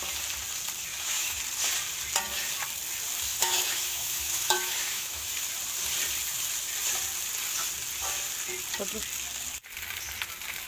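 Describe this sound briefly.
Garlic fried rice (sinangag) sizzling in a wok as it is stir-fried, with a steady hiss and repeated scrapes and knocks of a wooden spatula and metal spoon against the pan.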